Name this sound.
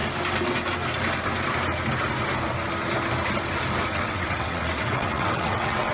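hammer mill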